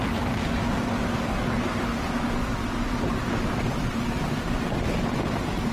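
Steady hum and rush of the electric air blower that keeps an inflatable slide inflated, running without change.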